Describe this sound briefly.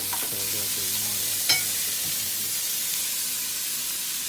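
Diced smoked meat and onions sizzling in oil in a stainless steel pot, with a steady hiss throughout. A spatula scrapes and clicks against the pot as the food is stirred.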